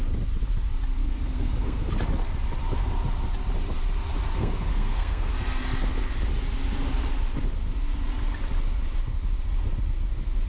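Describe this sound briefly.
2007 BMW 328i's inline-six engine pulling hard at full throttle around 5,500–6,000 rpm, heard inside the cabin under heavy wind and road rumble.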